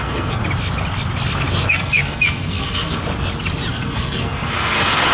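Birds chirping, with three sharp chirps in quick succession about two seconds in, over the low steady hum of the boat's Mercury 200 HP outboard running out on the water. Near the end a broad rushing noise of wind and water rises.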